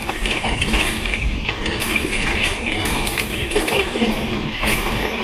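Mountain bike rolling downhill over leaf-strewn dirt singletrack: tyres crunching through dry leaves, with frequent clicks and rattles from the bike's chain and parts over bumps.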